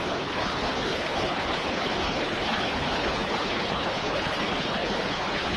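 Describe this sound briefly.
Small waterfall cascading over rocks into a stream, making a steady, even rush of falling water.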